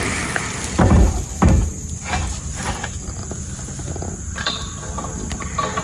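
Two heavy low thumps as a portable steel propane cylinder is set down on the ground, then faint light clicking and metal ticks as its gas line is hooked up.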